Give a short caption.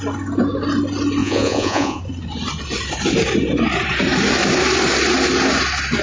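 Wind and road noise rushing in through the open window of a moving vehicle, over a steady low engine hum.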